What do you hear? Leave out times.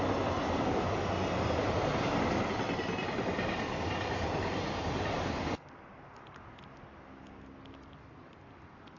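Freight train passing close by.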